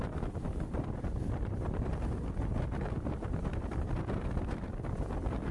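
Wind buffeting the microphone at the open window of a moving vehicle, a loud, steady low rush with the vehicle's road noise mixed in.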